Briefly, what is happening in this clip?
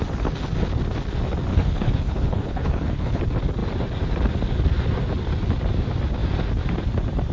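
Falcon 9 first stage's nine Merlin engines heard from a distance as a steady, deep rumble.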